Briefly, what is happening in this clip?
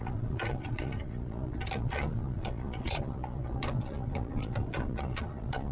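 Ratcheting combination wrench clicking in irregular runs as a nut is worked on a steel bracket, over a steady low hum.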